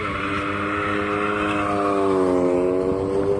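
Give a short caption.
A car's engine at full throttle on a drag-strip run.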